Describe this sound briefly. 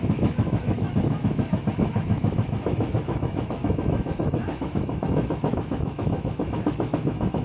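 Train running at speed, heard from inside a passenger carriage: a steady rumble with a rapid, continuous clatter of wheels over the rails.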